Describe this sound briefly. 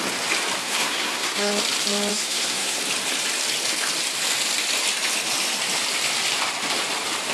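Heavy monsoon rain falling steadily and loudly, with runoff pouring off the edge of a patio roof.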